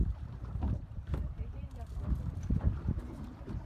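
Wind buffeting the microphone aboard a fishing boat at sea, a low uneven rumble, with a few faint clicks and distant voices underneath.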